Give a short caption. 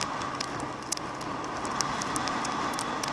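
Raindrops striking the camera in sharp, irregular ticks over a steady, muffled rush of noise.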